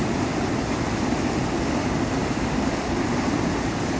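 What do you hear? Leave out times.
Muddy river floodwater pouring over a low dam spillway and churning below it.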